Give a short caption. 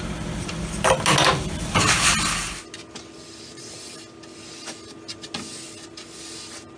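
A stick stirring tinted shellac in a small ceramic bowl.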